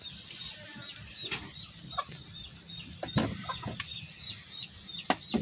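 Chickens clucking faintly, with a few light knocks and a row of soft high ticks repeating a few times a second.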